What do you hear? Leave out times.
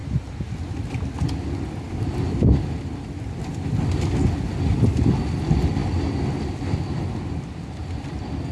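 Rain falling steadily in a desert thunderstorm, heard as an even rushing hiss with scattered sharp ticks. Gusts of wind hit the microphone with low thumps.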